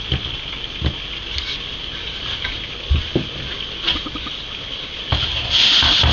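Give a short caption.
Soft taps and thuds of hands and a wooden rolling pin pressing floured dough balls flat on a wooden tabletop, over a steady faint hiss.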